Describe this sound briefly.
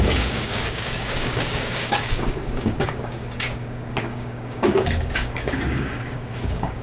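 Foil trading-card packs being handled: two stretches of rustling and crinkling, with scattered light clicks and knocks.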